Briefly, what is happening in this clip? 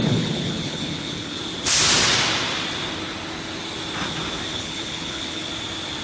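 Stamping press working a frying-pot deep drawing die.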